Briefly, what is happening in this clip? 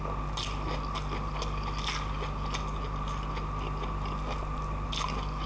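Close-up mouth sounds of a person eating rice and pancit noodles by hand: chewing with scattered short smacks and clicks. A steady hum runs underneath.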